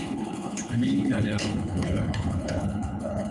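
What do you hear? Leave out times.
Metal spoons clinking and scraping against ceramic bowls while food is eaten.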